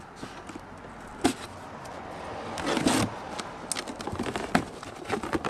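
A knife slitting packing tape on a cardboard box, and the tape and flaps being pulled open: scraping, tearing and crackling, with a sharp click about one and a half seconds in and the loudest rasp around three seconds in.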